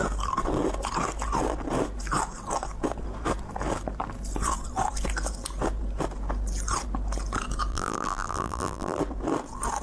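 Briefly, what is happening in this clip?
Close-miked biting and chewing of white carbonated ice, a dense, rapid run of crisp cracks and crunches.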